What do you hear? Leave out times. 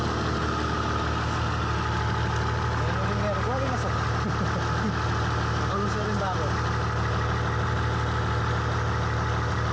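Diesel engine of a Hitachi EX200 excavator idling steadily.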